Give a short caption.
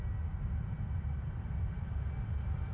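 Jet engines of a Boeing 787-8 airliner running, heard as a steady low rumble with a faint, even high whine above it.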